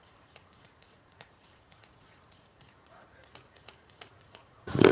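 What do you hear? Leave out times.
A vegetable peeler shaving a cucumber into ribbons, making faint, irregular clicks with each stroke.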